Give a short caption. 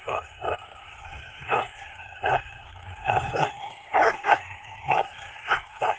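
Dogs barking.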